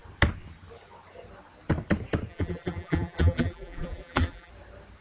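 Computer keyboard being typed on: a few separate keystrokes, then a quick run of about eight keys over two seconds, and one last single keystroke about half a second later.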